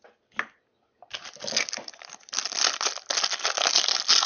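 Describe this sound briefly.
Foil wrapper of a trading-card pack being torn open and crinkled by hand.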